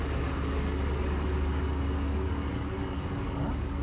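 Street traffic: the low, steady rumble of vehicle engines running close by.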